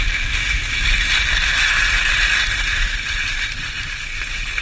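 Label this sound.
skis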